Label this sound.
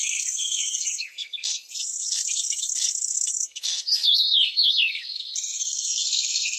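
insects and birds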